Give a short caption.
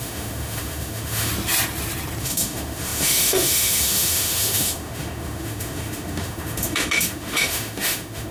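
Water at a rolling boil in a stainless steel pot as pork and chicken feet are dropped in to blanch.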